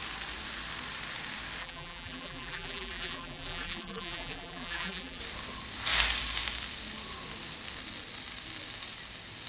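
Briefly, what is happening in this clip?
Onion-tomato masala with red chilli paste sizzling in hot oil in a nonstick pan while it is stirred.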